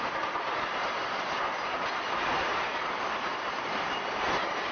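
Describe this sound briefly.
Didion rotary sprue crusher running: a continuous din of iron sprues, gates and runners tumbling and clattering against each other and the steel drum as it turns, knocking the moulding sand off the metal and breaking up core lumps.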